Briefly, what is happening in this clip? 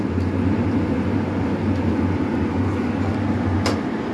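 Propane van furnace's blower fan running smoothly with a steady low hum.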